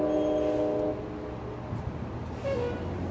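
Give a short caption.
Amtrak passenger train's air horn sounding two blasts as the train runs down the street.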